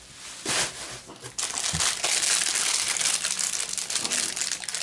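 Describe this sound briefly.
Plastic bubble wrap being crinkled and pulled off an action figure by hand, a near-continuous crinkling with a few brief pauses.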